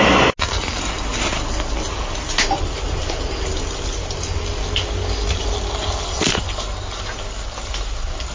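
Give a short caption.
Handling of a countertop air fryer: scattered knocks, clicks and clatter of its basket and body being moved and its timer dial being turned.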